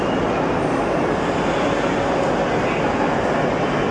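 WDM-3A diesel-electric locomotive's ALCO 16-cylinder engine running steadily as the locomotive moves slowly along the track.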